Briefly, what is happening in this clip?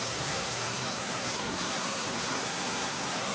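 Heavy lorries passing on a rain-soaked road: a steady hiss of tyres and spray on wet tarmac, with engine noise underneath.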